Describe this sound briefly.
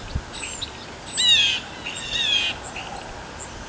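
Songbirds singing: many short, high chirps repeated throughout, mixed with a few brief buzzy trills.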